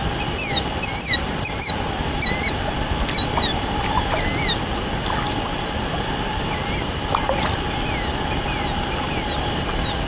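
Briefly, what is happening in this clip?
Steady high buzzing of insects at twilight.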